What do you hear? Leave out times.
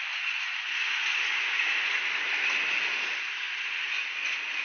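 Passenger train receding along the track.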